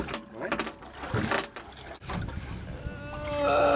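Irregular clicks and knocks from a heavy fishing rod and reel being worked against a big fish, over a low rumble. Near the end comes a man's long, strained wordless voice that falls in pitch.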